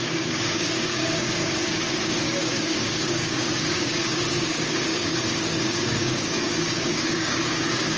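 Chicken and sliced onions frying in an aluminium kadai over a gas burner: a steady sizzle with a low steady hum underneath.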